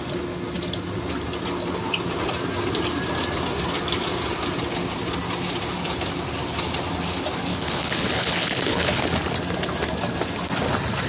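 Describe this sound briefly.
Garden-scale model train running on brass track.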